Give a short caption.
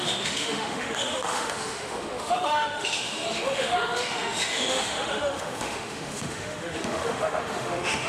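A basketball bouncing on a hard court during live play, with people's voices from around the court throughout.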